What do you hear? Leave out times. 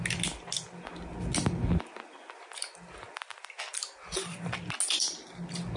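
Snow crab legs being cracked open and eaten close to the microphone: scattered sharp cracks of shell.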